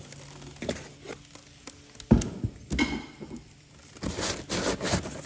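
Handling of a cardboard box: scattered knocks and clicks, one sharp knock about two seconds in, then cardboard packing rustling and crinkling near the end as it is pulled out of the box.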